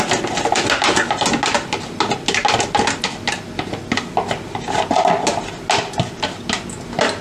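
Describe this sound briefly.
A spoon clinking, tapping and scraping against containers in quick, irregular strokes as cream is spooned into a blender jar.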